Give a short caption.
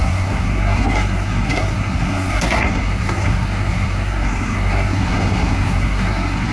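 JCB 3DX backhoe loader's diesel engine running steadily under load while the backhoe digs.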